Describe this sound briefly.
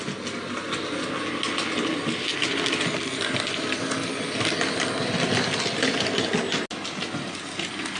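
Hornby OO gauge model of a Coronation-class steam locomotive running on a model railway layout. A steady electric motor hum with quick, irregular clicking of wheels over rail joints and points, swelling and easing as it goes, with a few sudden brief breaks.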